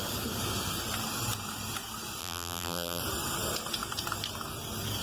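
Aerosol can of Colorgin Metallic Cobre spray paint hissing steadily while spraying, with a few faint clicks.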